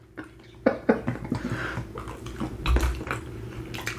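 Close-up mouth sounds of people eating chocolate-coated ice cream bars: a run of short wet smacks and clicks from biting and chewing. A dull low thump comes about three seconds in.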